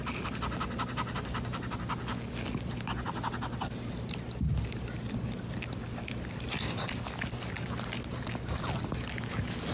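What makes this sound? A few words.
dog panting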